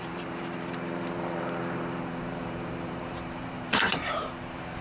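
A steady low hum of several tones, and about four seconds in a sharp double clack as the pry bar slips on the oil cooler housing.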